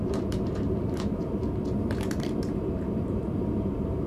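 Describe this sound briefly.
A cat crunching food from a bowl.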